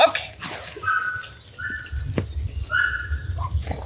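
A sharp spoken "okay", then three short, high, thin whines from an excited German shorthaired pointer, over a low rumble of wind on the microphone.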